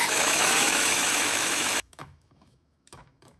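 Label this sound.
food chopper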